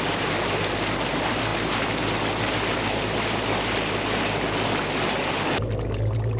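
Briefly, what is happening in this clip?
Loud, steady rushing and splashing of water as a four-wheel drive pushes through a river crossing.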